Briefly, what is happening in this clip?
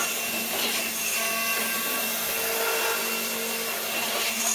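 Electric motors of a gyroscopic inertial thruster whirring steadily, several steady pitches shifting a few times.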